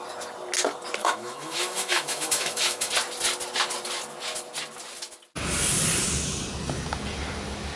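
Broom sweeping a tiled floor: quick scratchy strokes and clicks, with a few sharp knocks about half a second in. From about five and a half seconds in, a steadier low rustle and rumble takes over.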